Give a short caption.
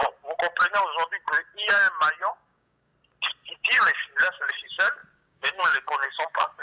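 A caller's voice speaking over a telephone line, thin and narrow-sounding, in steady phrases broken by short pauses. A faint low hum on the line shows in the gaps.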